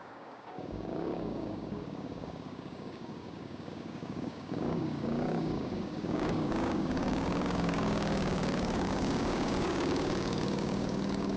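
Motorcycle engine revving as the bike ploughs through deep floodwater, its note rising and falling, with water rushing and splashing around it. It gets louder from about halfway through, as the bike comes close.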